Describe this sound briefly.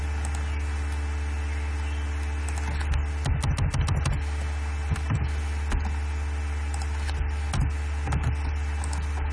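Steady low electrical hum on the microphone line. Computer keys are typed over it: a few scattered key clicks.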